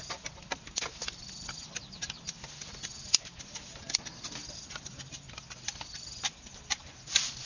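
Dry sticks clicking and knocking against each other as they are handled and laid over a fire pit, with a louder crackle of dry bamboo leaves being pressed onto the pile near the end.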